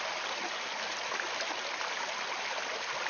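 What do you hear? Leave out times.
Shallow rocky brook running over stones and small cascades: a steady rushing, splashing hiss of water.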